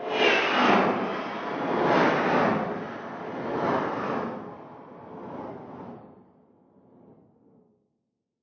Sound effects > Other
CREAEthr ghost swirling over head
created this using noise from serum 2 and utilizing a doppler effect m4l device + a couple other snapheap presets to sweeten it up. was imaging a pair of ghosts or dementor-type creatures swirling overhead.
ucs, dementor